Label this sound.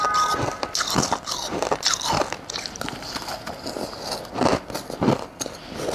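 ice chewing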